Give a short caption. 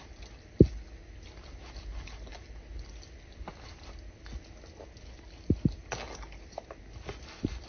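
Wet squelching and slapping of raw meat being mixed and rubbed by hand in an oily herb marinade in a plastic container, with a sharp knock now and then.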